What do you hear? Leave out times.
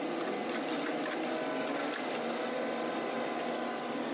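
Heavy truck diesel engine idling steadily, with scattered metallic clinks and knocks of work on the truck's underside.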